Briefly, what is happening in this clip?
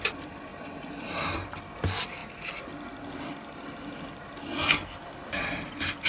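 Snap-off utility knife slicing through printed paper along a metal ruler.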